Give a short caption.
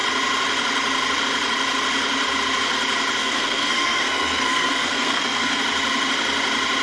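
Drill press running at constant speed with a steady whine while a 7/64-inch bit drills through a metal bracket.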